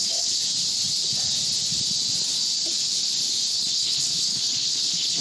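A steady high-pitched hiss throughout, with a brief squeak at the very start.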